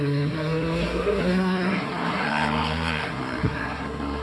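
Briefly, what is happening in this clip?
Sport motorcycle engines lapping a race circuit, heard from trackside.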